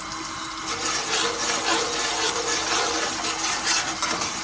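Chopped onions sizzling in hot oil as they brown, with a slotted metal spatula scraping and stirring them around the metal pan, louder from about a second in.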